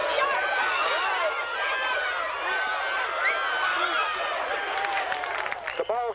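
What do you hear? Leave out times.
Football crowd cheering and shouting during a play, many voices overlapping.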